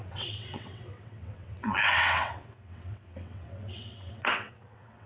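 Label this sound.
cup, breathing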